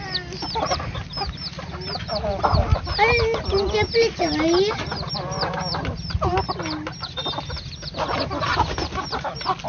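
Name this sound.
chickens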